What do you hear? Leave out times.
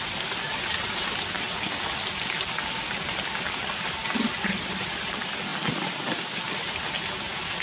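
Outdoor ambience among trees: a steady hiss with many small scattered ticks and crackles.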